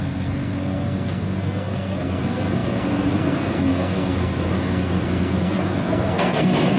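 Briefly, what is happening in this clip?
Cat hydraulic crawler excavator's diesel engine running steadily.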